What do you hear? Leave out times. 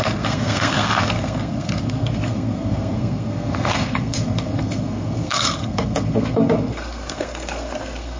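Crinkling of a paper tea pouch and sharp clicks of a plastic shaker cup being handled, over a low steady hum.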